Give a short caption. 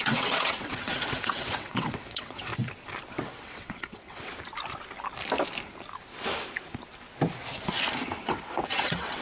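Sounds of a meal at a table: forks and spoons clinking and scraping in metal bowls, with rustling and chewing.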